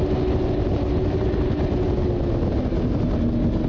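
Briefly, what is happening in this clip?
A pair of Mercury Racing 300R V8 outboards running hard at speed, a steady drone over the rush of wind and spray.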